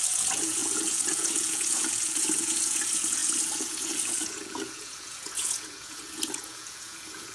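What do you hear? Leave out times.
Tap running into a bathroom sink while a lathered sponge is squeezed and rinsed under it, with wet squishing and squelching.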